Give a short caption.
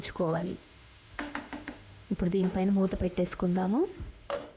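Mushrooms frying in masala in a non-stick pan, sizzling lightly while a wooden spatula stirs and knocks against the pan.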